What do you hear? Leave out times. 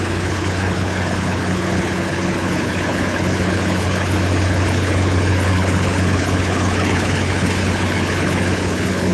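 Diesel engine of a Terex Pegson Maxtrak 1000 tracked cone crusher running at a steady speed: a deep, even hum over constant mechanical noise, growing a little louder and softer at times.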